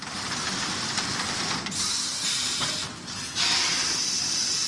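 Vacuum forming machine venting compressed air: a loud hiss that cuts in just after the start, breaks off twice, and returns loudest about three and a half seconds in, over a low steady machine rumble.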